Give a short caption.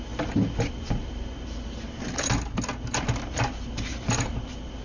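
Ribbed plastic air intake tube being handled and pushed onto the throttle body of a Ford 6.8L V10.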